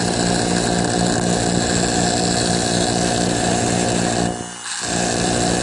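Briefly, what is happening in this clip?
Belt-driven bench buffer running steadily, its electric motor driving a spinning wire wheel and a buffing wheel. The sound briefly drops out a few times.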